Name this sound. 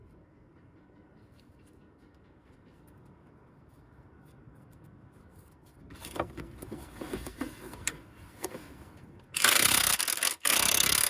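impact wrench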